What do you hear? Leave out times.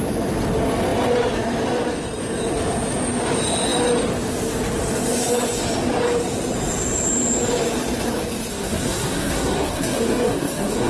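Auto-rack freight cars rolling past close by: a steady rumble of steel wheels on rail with high-pitched wheel squeal that comes and goes.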